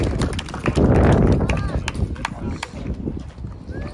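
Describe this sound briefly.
Scattered clapping and sharp hand slaps as teammates high-five down a line, mixed with voices and chatter.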